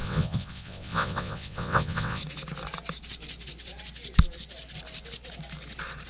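Lemon pepper seasoning being shaken from a shaker over raw steak: a quick, even rattle and patter of granules from the shaker. About four seconds in there is a single sharp knock.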